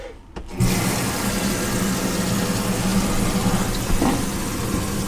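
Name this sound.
faucet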